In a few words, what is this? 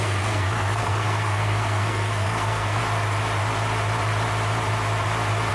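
motorcycle engine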